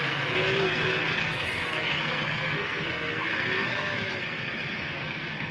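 JCB 3DX backhoe loader's diesel engine running close by as the machine moves, a steady low hum with a higher, wavering whine over it.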